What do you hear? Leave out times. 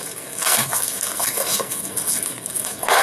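Bubble wrap and tissue paper crinkling and rustling as they are handled and unwrapped, with irregular sharp crackles.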